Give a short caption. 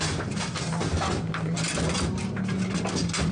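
Table-football rally: the ball knocking sharply off the players and table walls, and the metal rods clacking in their bearings, in irregular hard knocks over a low steady hum.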